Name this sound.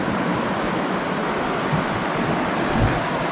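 river rapids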